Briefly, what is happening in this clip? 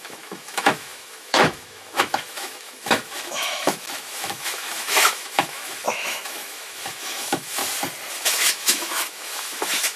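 Plastic tail-light housing of a Subaru Forester SH clicking and knocking as it is pressed back onto its locating guides in the body: a run of irregular clicks and knocks.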